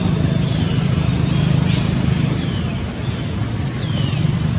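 Steady low background rumble, with a few short, high, falling squeaks about two and a half and four seconds in.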